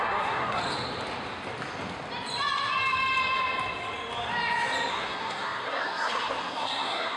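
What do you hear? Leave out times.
Basketball being dribbled on a gym's hardwood court, with players and spectators calling out, echoing in the large hall.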